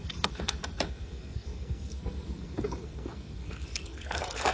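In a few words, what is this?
water splashing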